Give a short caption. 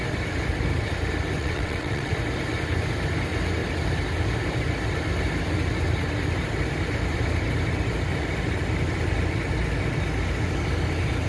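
Volvo EC350DL crawler excavator's diesel engine running steadily at idle, a low even rumble.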